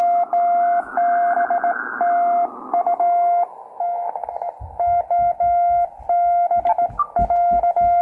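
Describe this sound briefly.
Morse code (CW) on the 80-metre band, received by an Elecraft KX2 transceiver and played through its case speakers as a keyed tone near 700 Hz over narrow-filtered band hiss.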